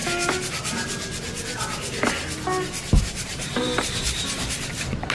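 Rapid, even rasping strokes as sesame seeds are put onto japchae, with a sharp click near the end.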